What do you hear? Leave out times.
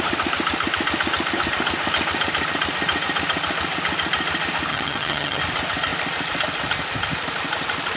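Kubota RD65 single-cylinder diesel engine on a hand tractor running steadily under load with a rapid, even beat as the tractor works through a flooded rice paddy.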